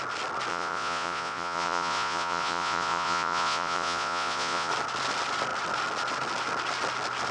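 Wind rushing and crackling over a motorcycle-mounted camera's microphone, with the steady drone of a Honda VFR800 VTEC's V4 engine underneath as the bike rides along.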